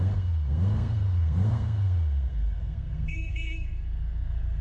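Car engine running and revving up and down, with two short toots of a car horn about three seconds in. The sound cuts off suddenly near the end.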